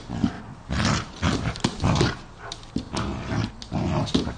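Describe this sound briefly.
Springer spaniel puppy playing excitedly right against the phone: a busy, irregular run of short dog noises, mixed with many sharp knocks and the rubbing of fur on the phone as it jumps at it.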